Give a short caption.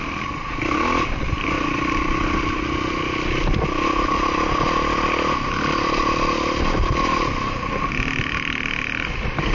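Yamaha dirt bike engine running under way on a trail, its revs rising and falling with the throttle.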